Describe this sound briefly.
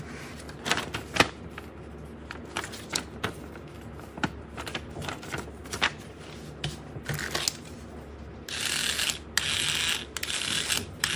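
Packaging being crinkled and torn open during unboxing.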